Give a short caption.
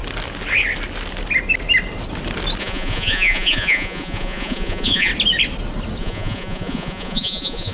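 Birds chirping in short, scattered phrases over a faint steady hiss, as a garden ambience track.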